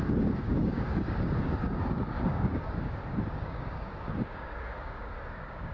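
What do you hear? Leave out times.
An Airbus A330-300's Rolls-Royce Trent 700 jet engines at takeoff power as the airliner accelerates down the runway.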